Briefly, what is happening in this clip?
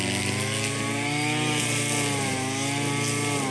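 A petrol grass strimmer's small engine running, its revs rising and falling as it cuts long grass.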